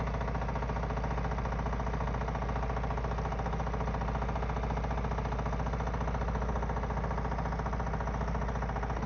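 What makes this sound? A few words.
boat engine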